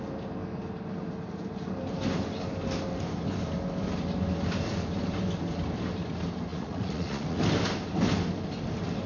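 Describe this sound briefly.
MAN D0836 six-cylinder diesel and ZF automatic gearbox of a Van Hool NewA309 city bus, heard from inside the bus while driving.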